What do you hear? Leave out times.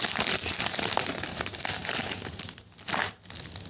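Plastic candy-bar wrapper crinkling and tearing as it is pulled open by hand, in irregular bursts of rustling.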